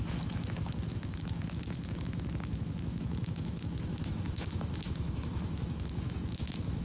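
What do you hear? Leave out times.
Open wood campfire crackling, with frequent sharp, irregular pops over a steady low rumble.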